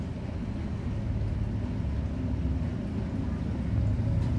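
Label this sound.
rumble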